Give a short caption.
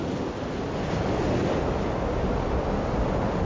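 Ocean surf.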